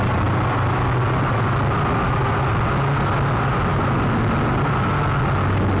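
Syma X8C quadcopter's brushed motors and propellers whirring steadily, recorded close up by the onboard camera's microphone. A high motor whine rises slightly partway through over a low hum and rushing noise.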